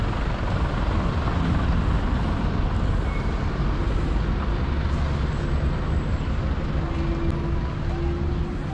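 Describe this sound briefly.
Street traffic.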